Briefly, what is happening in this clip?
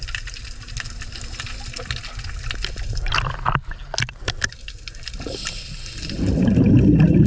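Underwater water noise picked up by a camera: sloshing and gurgling just under the surface.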